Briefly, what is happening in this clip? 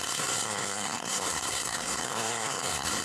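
Electric welding arc crackling and hissing steadily as a seam is welded, filling a hole burned through the joint.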